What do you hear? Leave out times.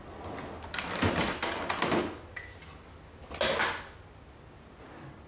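Hard plastic clicks and taps as the Honda Gold Wing 1500's dash centre console panels are handled.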